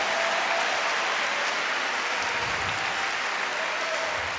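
Crowd applause, an even patter that fades slowly.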